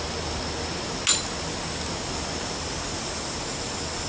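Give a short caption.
A few sharp, isolated clicks over a faint steady hiss.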